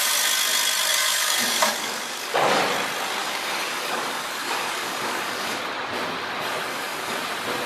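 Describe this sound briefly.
Linear weigher filling machine running: a steady mechanical noise with constant whining tones.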